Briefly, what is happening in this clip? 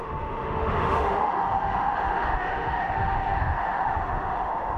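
Wind rushing over a chest-mounted action camera's microphone and tyre noise from a bicycle riding along a paved road, a steady noise that swells and fades.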